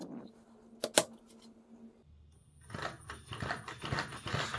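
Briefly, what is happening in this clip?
Scattered clicks, taps and rattles of hands handling the plastic and metal parts of a 3D-printed RC car chassis.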